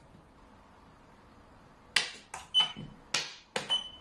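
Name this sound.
chess pieces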